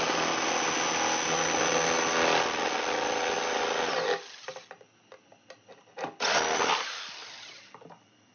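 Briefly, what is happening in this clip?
Corded jigsaw cutting through thick pallet plywood. It runs in several long spells, each stop marked by a falling pitch as the motor spins down.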